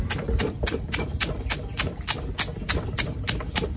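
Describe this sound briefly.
Pestle pounding small crabs in a stone mortar, crushing their shells to a paste for soup.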